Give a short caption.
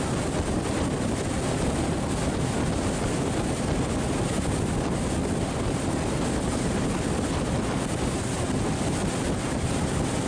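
Motorboat under way at speed: a steady engine hum under the rush of the hull through the water, with wind noise on the microphone.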